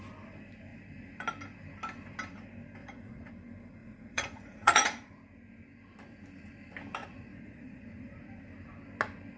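Crockery and glassware in a loaded dishwasher rack clinking and knocking together as it is handled: scattered sharp clinks, the loudest a quick pair about four and a half seconds in.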